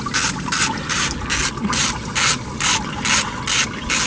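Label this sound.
ratchet wrench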